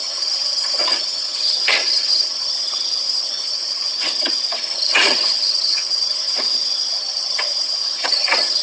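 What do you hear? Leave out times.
A steady high-pitched chorus of insects.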